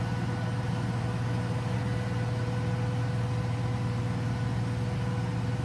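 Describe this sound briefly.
Concrete mixer truck's diesel engine running at a steady speed: an unchanging low drone with a steady whine above it, with no revving.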